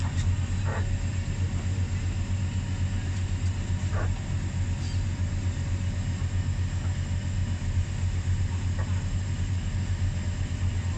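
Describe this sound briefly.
Boat's engines running steadily under way, a low even drone heard from inside the wheelhouse, with a few faint clicks over it.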